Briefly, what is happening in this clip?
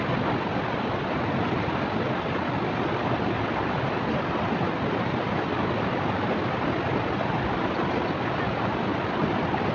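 River water rushing steadily over rocks and boulders in a shallow stream.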